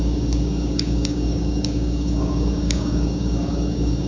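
Unidirectional dive bezel of an Omega Seamaster Diver 300M turned counterclockwise by hand, clicking as it ratchets: about six short, crisp clicks, unevenly spaced over the first three seconds.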